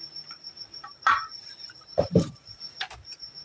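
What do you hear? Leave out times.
A cricket chirping in a fast, high-pitched trill that never stops.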